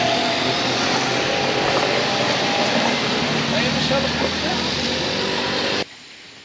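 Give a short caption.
Vintage electric tram with its trailer car rolling past on the track, wheels clicking over rail joints, running noise swelling as it passes.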